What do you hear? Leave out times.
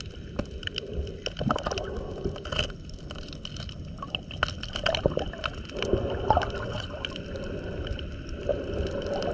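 Muffled underwater sound picked up by a submerged camera moving over a coral reef.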